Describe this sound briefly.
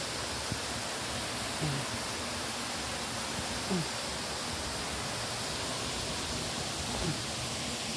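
Waterfall pouring into a pool: a steady, unbroken rush of falling water.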